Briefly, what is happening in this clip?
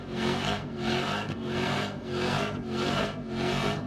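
A Chevrolet Silverado pickup doing a burnout: the engine is held at steady high revs while the rear tyres spin and smoke. The sound pulses in a quick, even rhythm.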